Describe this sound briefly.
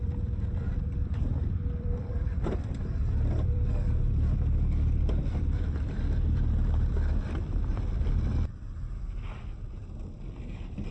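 1/10-scale Rochobby Mashigan RC crawler driving over loose gravel, with stones clicking and crunching under its tyres and a faint steady whine from its electric drive.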